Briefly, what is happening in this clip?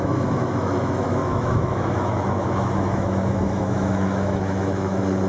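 Small police helicopter's turbine and rotor running steadily as it lifts off and climbs away overhead.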